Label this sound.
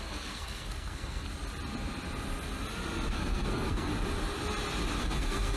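drone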